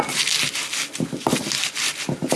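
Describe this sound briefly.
Wooden pestle pounding and grinding chilies, shallots and salt into spice paste in a heavy stone mortar.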